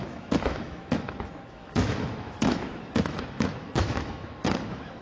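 Aerial firework shells bursting in a rapid, irregular series of sharp bangs, about two a second, each followed by a short echo.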